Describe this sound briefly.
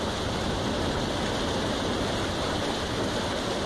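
Heavy rain falling steadily.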